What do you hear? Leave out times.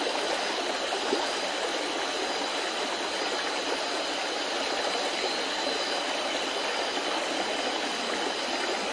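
Steady rush of flowing stream water, even throughout, with a faint steady high-pitched tone above it.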